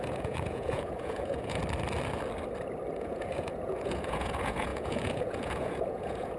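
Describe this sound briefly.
River current heard from underwater through a waterproof camera housing: a steady, muffled rushing and gurgling, dull with little treble, with scattered light knocks and clicks.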